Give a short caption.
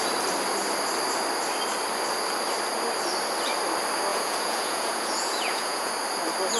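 A steady chorus of insects, several unbroken high-pitched tones, over an even background noise.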